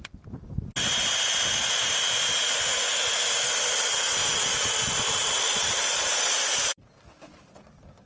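Handheld electric power tool trimming about an eighth of an inch off the edge of an ABS plastic wing strut fairing. It runs for about six seconds as a harsh, loud noise with a steady high whine, starting and stopping abruptly.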